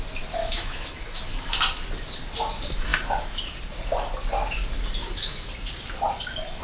Descending a metal stairway to the entry of a drift to a former copper mine. The sound of the steps on the stairway and then the sound of dripping water that fills the floor of the entry level.
Stolzemburg, alte Kupfermine, Eingang
Weg hinab auf einer Metalltreppe zum Eingang einer alten Kupfermine. Das Geräusch der Schritte auf den Stufen und dann von tropfendem Wasser, das den Boden am Eingangsniveau füllt.
Stolzembourg, ancienne mine de cuivre, entrée
Descente d’un escalier métallique vers l’entrée d’une galerie de l’ancienne mine de cuivre. Le bruit des pas sur les marches puis le bruit de l’eau qui coule et s’accumule sur le sol au niveau de l’entrée.